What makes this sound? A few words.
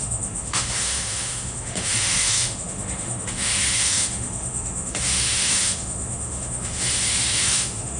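broom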